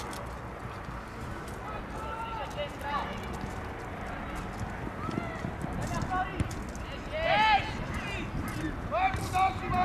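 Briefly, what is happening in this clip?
Players and coaches shouting and calling across a football pitch during play: short, scattered calls over a steady background hum.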